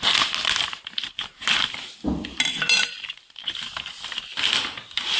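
Clear plastic sheeting crinkling and rustling in quick irregular bursts as it is cut with scissors and pulled apart by gloved hands, with a short metallic ring about three seconds in.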